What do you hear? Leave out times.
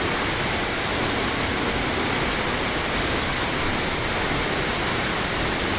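Waterfall rushing steadily, an even unbroken wash of water noise.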